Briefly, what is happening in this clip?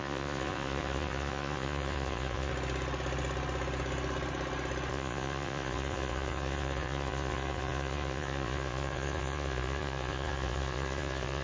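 Belarus 805 tractor's diesel engine running steadily under load as it pulls a loaded trailer through deep mud.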